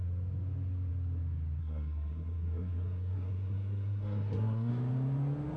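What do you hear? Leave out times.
Mini Cup race car engine idling low and steady.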